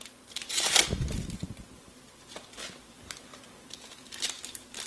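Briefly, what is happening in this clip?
Foil trading-card pack wrappers being torn open and crinkled by hand, in irregular bursts.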